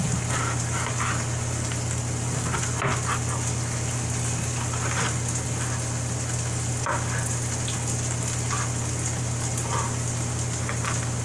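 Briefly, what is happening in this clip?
Kitchen knife chopping grilled chicken on a plastic cutting board.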